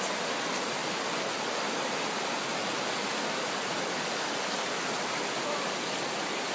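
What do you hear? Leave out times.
Fast mountain stream rushing over rocks.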